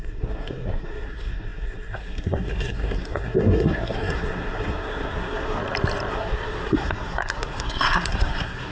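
Muffled underwater noise picked up by a submerged camera: a steady low rumble with scattered sharp clicks, a short wobbling sound about three and a half seconds in, and a brief hiss of noise near the end.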